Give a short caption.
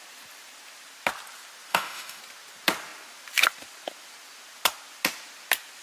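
Knife being batoned down through a stick of firewood to split kindling.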